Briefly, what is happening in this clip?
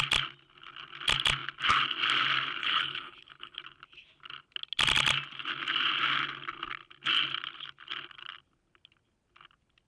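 Paintball marker firing.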